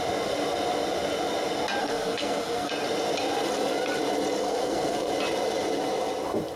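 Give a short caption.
Dough balls deep-frying in hot oil in an aluminium pot: a steady sizzle with scattered pops and clicks.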